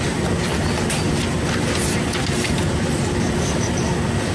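A steady low rumble with a faint constant hum, and a few light clicks scattered through it.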